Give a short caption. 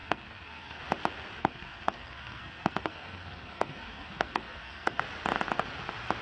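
Fireworks display.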